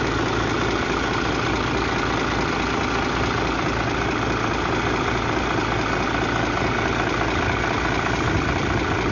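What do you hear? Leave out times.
Isuzu 6HL1 inline-six diesel with an inline injection pump, idling steadily with its dipstick pulled for a blow-by check. No oil spits from the open dipstick tube.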